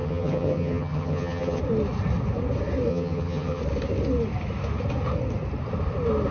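Domestic pigeons cooing over and over, several calls overlapping.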